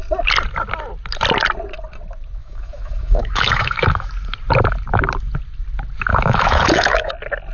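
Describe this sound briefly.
Water sloshing and gurgling around an underwater camera as it moves below and through the sea surface, over a steady low rumble, with many sudden splashes and knocks.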